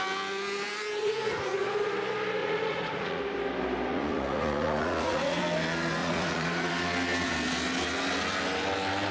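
Several superbike racing motorcycles at high revs passing on the track, their engines overlapping, with pitch rising and falling as they go by.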